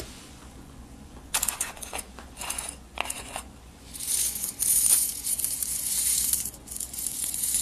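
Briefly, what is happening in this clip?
Glossy slime being squeezed, folded and stretched by hand.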